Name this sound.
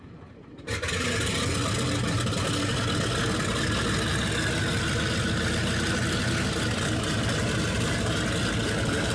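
radial engine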